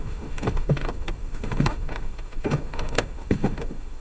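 Small waves slapping irregularly against the side of a boat's hull, about two slaps a second, over a low steady rumble.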